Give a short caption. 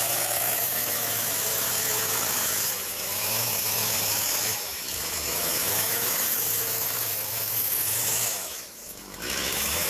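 Stihl chainsaw running and carving into a wooden log, its engine note wavering as the bar cuts.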